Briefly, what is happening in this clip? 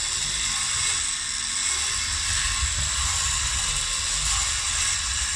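Steady whir of the small battery motor and gears of a 1970s ME 752 tin 'Mystery Action' bump-and-go toy car as it drives itself, with a low rumble of its wheels on a wooden floor.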